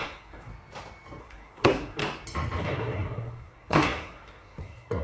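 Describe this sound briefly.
Handling noise of wooden boards and small parts on a tabletop: a run of irregular knocks and clatters, with a stretch of scraping between the two loudest knocks.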